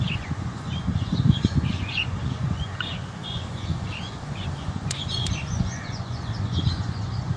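Small birds chirping and singing in quick, scattered short notes throughout, over a constant uneven low rumble. Two sharp clicks come a little after the middle.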